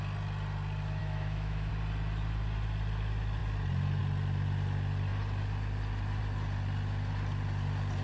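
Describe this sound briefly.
Kubota compact tractor's diesel engine running steadily under load while it drives a rear rotary tiller through rice-paddy stubble.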